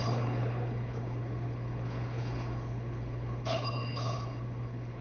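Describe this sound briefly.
Elevator car travelling down.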